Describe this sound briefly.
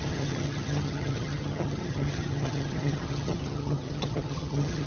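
Strong hurricane wind buffeting the microphone in a steady, low rumble that rises and falls with the gusts.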